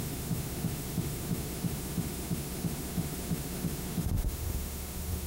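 Dropped-out audio track of an old videotape recording: a faint low hum with soft thumps about three a second, and one louder thump about four seconds in, after which the thumps fade.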